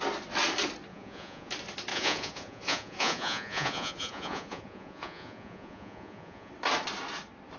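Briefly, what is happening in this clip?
Hands working at the seam of a polystyrene foam shipping box to open it: an uneven run of scrapes, rustles and sharp clicks.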